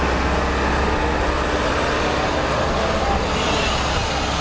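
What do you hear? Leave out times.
Kobelco SK210LC excavator's diesel engine and hydraulics running steadily as the machine works on a soil heap, with occasional metal clanks.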